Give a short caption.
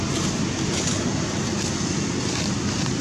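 Steady outdoor background rumble and hiss.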